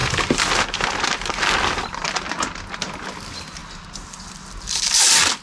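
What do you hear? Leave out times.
Plastic packaging crinkling and rustling as a shock absorber is unwrapped.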